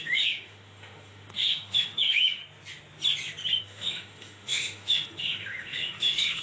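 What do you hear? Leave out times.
Budgerigars chirping and squawking in a cage.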